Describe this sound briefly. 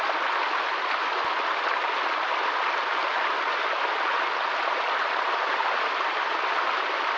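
Small woodland stream splashing down a little cascade over rocks: a steady, unbroken rushing of water.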